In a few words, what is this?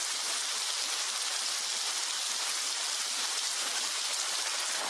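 rain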